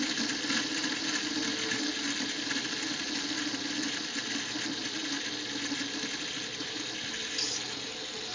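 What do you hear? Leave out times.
Small metal gear train of an ADF receiver's drum display whirring as it spins freely after being flicked round by hand. The whir starts suddenly and slowly dies away as it coasts.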